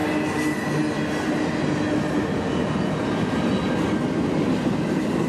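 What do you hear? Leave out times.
Freight cars of a mixed manifest train rolling past close by: a steady loud rumble and clatter of steel wheels on the rails, with a few steady whining tones above it.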